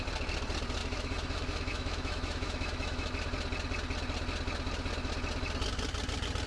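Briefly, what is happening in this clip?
CAT D11 bulldozer's diesel engine running loud through a straight, unmuffled exhaust stack.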